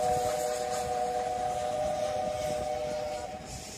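Steam locomotive whistle sounding one long chord of three steady tones that cuts off about three and a half seconds in, over the hiss and rumble of the passing train.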